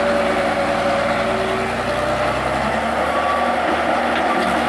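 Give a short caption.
Tatra 815 UDS-114 telescopic excavator working: its engine and hydraulics run under changing load as it digs and swings a bucket of soil, with a whine that rises and falls in pitch.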